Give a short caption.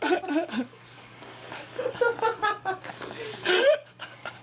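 Men laughing hard in bursts, with some talking mixed in.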